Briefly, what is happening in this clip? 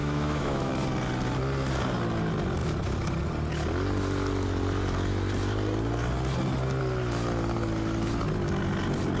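Honda CRF125F dirt bike's single-cylinder four-stroke engine under riding load, its pitch climbing as the throttle opens and dropping when it closes, several times over.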